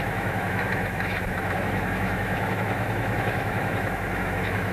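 Steady running noise of a steam locomotive with a low hum under it, heard from an old reel-to-reel tape recording.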